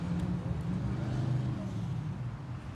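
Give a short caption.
Road traffic: a steady low engine hum.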